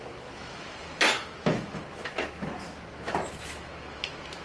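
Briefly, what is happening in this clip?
Metal clinks and knocks as parts of a small ATV engine's cylinder head are handled.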